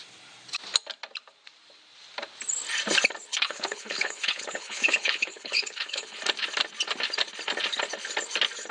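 Chaise Vega single-cylinder stationary engine being turned over by hand, its valve gear and ignition parts giving a fast, uneven run of clicks and rattles. It turns freely without compression because a valve is stuck open. There is a single sharp click about half a second in.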